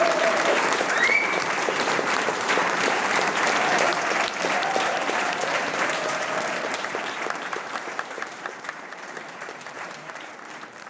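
Audience applauding, a dense patter of clapping that fades out gradually over the second half.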